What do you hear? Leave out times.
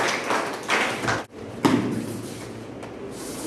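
Bare feet thudding and tapping on a dojo mat as three karateka move through the Goju-ryu kata Seiunchin.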